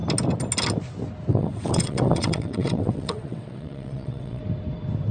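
Hand wrench clinking and scraping metal on metal as bolts are worked at a pickup truck's front wheel hub, in short bursts of clicks about a second in, around two seconds and near the end.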